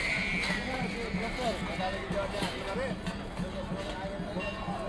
Mumbai, Dadar Central, Taxis station
India, Mumbai, Railway station, binaural